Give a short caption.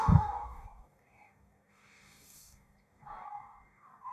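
A man breathing heavily and sighing through the burn of a superhot chili pepper.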